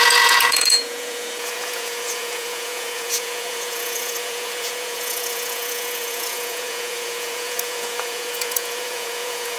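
A drill press boring into a wooden knife-handle block, with a steady whine and cutting noise, stops abruptly about half a second in. After that there is only a faint steady hum and a few soft ticks and taps.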